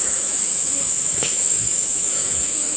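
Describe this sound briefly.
A steady, high-pitched drone of insects, an unbroken chorus that holds at one level throughout.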